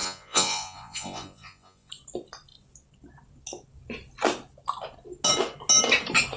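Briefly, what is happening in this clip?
A metal spoon clinking and scraping on a ceramic plate as fried noodles and cucumber slices are scooped up, in clusters of sharp, ringing clinks. Close-miked chewing of the food comes between them.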